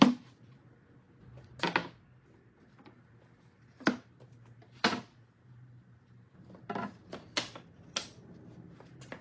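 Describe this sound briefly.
MDF sheets and scraps being set down and shifted into place on top of a wooden cabinet: a dozen or so sharp knocks and clunks at irregular intervals, a few in quick pairs.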